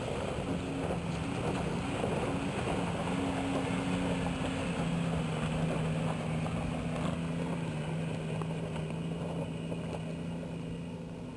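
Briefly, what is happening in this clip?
Toyota 4Runner's engine pulling steadily up a loose gravel hill, with tyres crunching and stones clicking underfoot.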